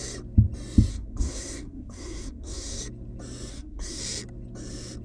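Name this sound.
barn owl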